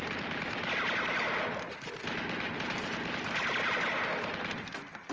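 Rapid, sustained machine-gun fire of a battle scene, with a brief break about one and a half seconds in and another near the end.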